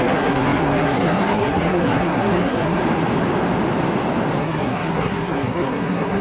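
Rumble of a freight train rolling away on the rails, fading steadily.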